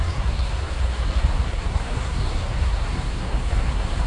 refrath, stadtpark, holzbrücke - refrath, stadtpark, holzbrücke
morgens auf holzbrücke in kleinem stadtpark, fahrradfahrer und fussgänger überquerungen
soundmap nrw - social ambiences - sound in public spaces - in & outdoor nearfield recordings